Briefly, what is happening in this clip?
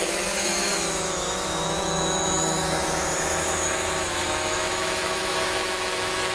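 DJI Mavic Pro quadcopter with Startrc LED low-noise propellers lifting off.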